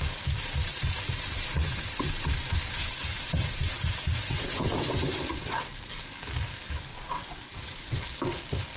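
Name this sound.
frying pan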